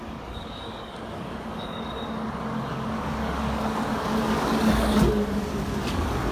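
Heavy diesel lorries driving past on a highway, engine hum and tyre noise growing louder as they approach and pass close, loudest about four and a half seconds in.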